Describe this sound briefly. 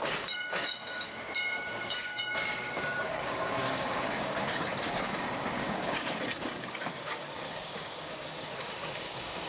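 Vintage electric streetcar running toward and past close by: wheels clattering over the rail joints with a light squeal.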